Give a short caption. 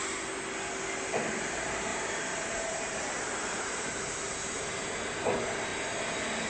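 Hydraulic power unit of a butt fusion machine running with a steady mechanical hum, broken by four short clicks as its control lever and valves are worked; the hum's tone shifts a little after some of the clicks.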